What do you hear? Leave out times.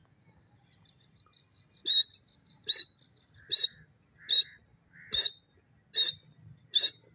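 Grey francolin calling.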